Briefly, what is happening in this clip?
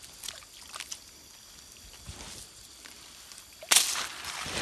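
Cast net being hauled through shallow creek water, with quiet small splashes and rustles.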